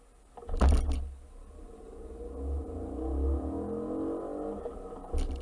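Ford Focus Mk3 engine heard from inside the cabin during a full-throttle 0–100 km/h run. A loud thump comes about half a second in as the car launches. The engine then rises steadily in pitch through first gear. A short sharp knock around five seconds in marks the shift into second, after which the revs climb again.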